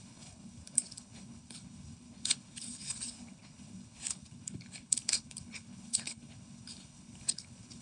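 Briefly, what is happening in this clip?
Lego pieces being handled and snapped together: scattered sharp plastic clicks and small rattles at irregular intervals, over a steady low hum.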